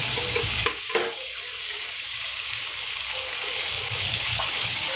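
Tilapia frying in oil in a small wok, a steady sizzle, with a couple of light knocks about a second in.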